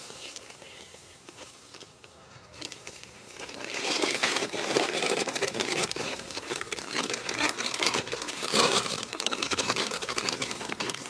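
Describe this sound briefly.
Play sand poured from a plastic bag into a plastic five-gallon bucket: a gritty hiss of falling sand with the plastic bag crinkling.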